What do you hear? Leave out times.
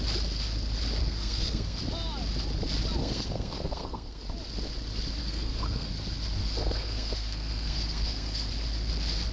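A small boat's outboard motor running steadily at low pitch, with wind buffeting the microphone and water rushing past the hull.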